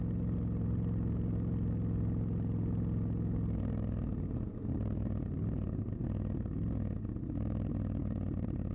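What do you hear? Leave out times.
Triumph Scrambler 1200 XC's 1200 cc parallel-twin engine, heard from the rider's seat.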